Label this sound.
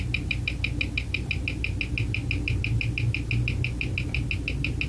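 watch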